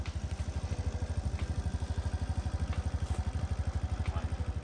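SYM Orbit 50cc scooter's small single-cylinder engine idling with a fast, even putter.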